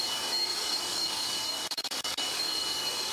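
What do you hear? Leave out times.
Small electric RC helicopter hovering, its motor and rotors giving a steady high-pitched whine.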